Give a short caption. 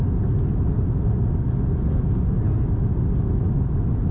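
Loud, steady rumbling roar inside an Airbus A330-200 cabin during the landing rollout: the turbofan engines in reverse thrust together with the rumble of the wheels on the runway.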